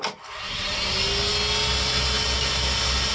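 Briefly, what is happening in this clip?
A few sharp clicks.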